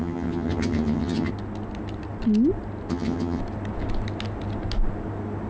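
Typing on a computer keyboard: irregular key clicks over a steady low hum, with a short rising tone about two seconds in.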